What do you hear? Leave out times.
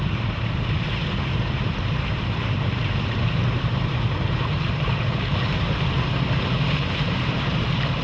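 Bowrider under way on its MerCruiser 3.0-litre sterndrive engine: a steady engine drone with water rushing along the hull and wind buffeting the microphone.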